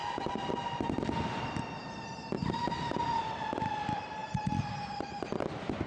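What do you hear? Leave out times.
Consumer firework cakes firing.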